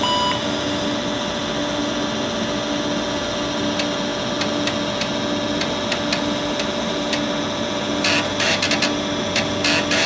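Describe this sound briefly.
IBM PS/2 Model 50 starting up and booting from its 3.5-inch floppy drive: a steady fan and power-supply hum.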